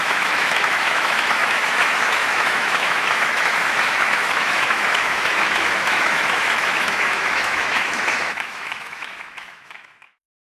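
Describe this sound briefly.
Audience applauding.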